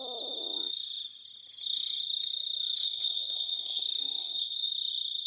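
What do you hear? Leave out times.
Night insects chirring.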